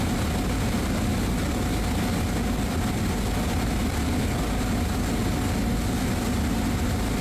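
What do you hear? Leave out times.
A passenger ferry's engines running steadily under way: a loud, even low drone with a thin steady whine on top and a hiss of wind and water.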